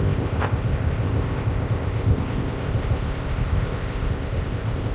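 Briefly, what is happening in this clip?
A chorus of cicadas buzzing steadily at a high pitch, over the low rush of a waterfall and splashing pool water.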